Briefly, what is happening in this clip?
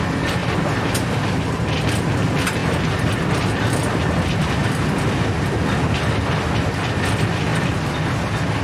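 Tram running along street track, heard from inside the driver's cab: a steady rumble of wheels and running gear, with scattered clicks of the wheels over the track.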